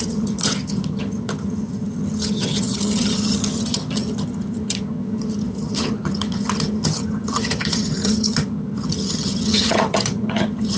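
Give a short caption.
Masking tape being slowly peeled off the edges of watercolour paper.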